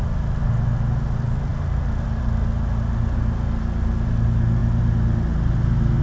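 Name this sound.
rumble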